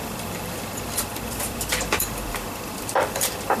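A few faint clicks and light knocks of small items being handled on a workbench, with the sharpest knock about three seconds in.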